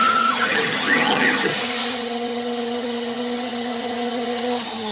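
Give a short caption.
High-speed CNC spindle with a 6 mm four-flute end mill, running at about 15,000 rpm.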